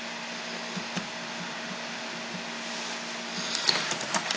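Steady background hiss with a low hum, a couple of faint clicks about a second in, then a quick run of computer keyboard clicks near the end as a web address is typed.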